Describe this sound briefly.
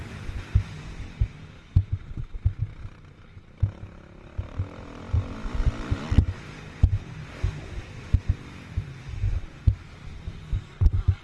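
Kawasaki KX450F four-stroke single-cylinder motocross engine revving up and down through the gears under race throttle, heard onboard.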